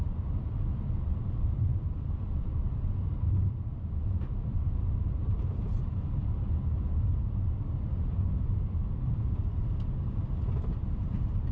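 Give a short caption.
Airbus A380 flight deck while taxiing: a steady low rumble from the engines at idle and the aircraft's systems. A few faint clicks are scattered through it.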